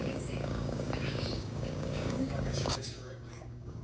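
A cat purring, faint and low, cut off abruptly about three seconds in.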